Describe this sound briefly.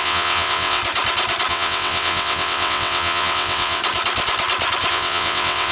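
VW Polo 1.4 car starter motor, adapted to a 1996 Yamaha 20 hp two-stroke outboard, cranking the engine through the flywheel ring gear with a loud whirring and rapid even pulsing.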